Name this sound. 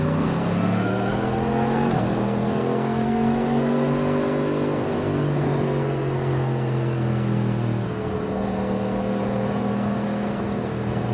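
motorcycle engine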